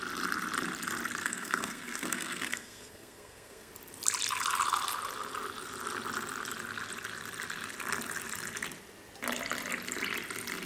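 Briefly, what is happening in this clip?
Tea poured in a thin stream into glass mugs, a faint splashing trickle in four stretches with short breaks between.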